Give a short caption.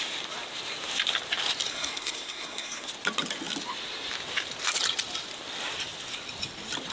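Split firewood being stacked by hand: pieces of wood knocking and clattering against the logs, about four sharp knocks with smaller clicks between them.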